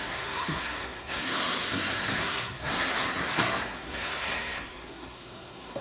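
Hardinge VMC-800II CNC vertical machining center running a program, its axes moving in short runs: a string of hissing, whirring bursts about a second each, with brief pauses and faint clicks between them.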